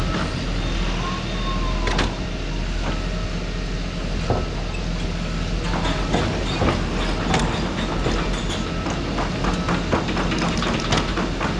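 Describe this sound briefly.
Hydraulic excavators working: a steady diesel engine drone under load, with frequent metallic knocks and clanks from the machines.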